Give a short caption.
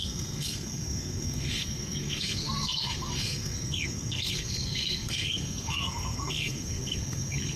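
Wild birds calling from the riverbank trees: many short, high, downward-sweeping chirps.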